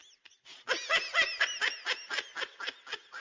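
High-pitched laughter: a rapid string of short 'ha' pulses, about five a second, starting about half a second in and tapering off toward the end.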